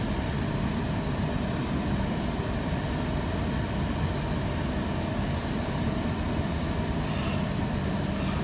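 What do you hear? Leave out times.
Steady cabin noise of a car driving slowly: low engine and road rumble heard from inside the vehicle.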